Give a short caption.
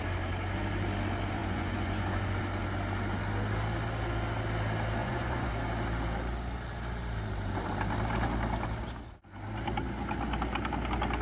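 Diesel engine of earthmoving machinery running steadily under work, with a deep hum.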